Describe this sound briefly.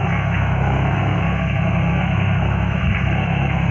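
John Deere farm tractor's diesel engine running steadily under load while pulling a disc harrow through the soil, growing louder as the tractor comes back toward the listener.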